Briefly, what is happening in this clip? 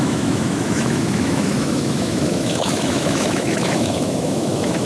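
Ocean surf breaking and washing up the beach.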